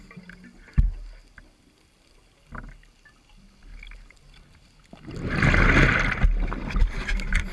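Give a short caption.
Scuba diver breathing through a regulator underwater.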